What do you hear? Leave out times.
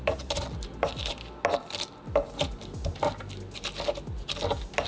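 Stone pestle pounding and crushing garlic cloves in a stone mortar, an irregular run of repeated knocks and thuds.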